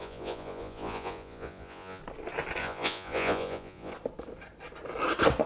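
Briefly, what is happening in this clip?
Cardboard box being opened by hand: the tape tab peeling and tearing and the cardboard scraping and rustling.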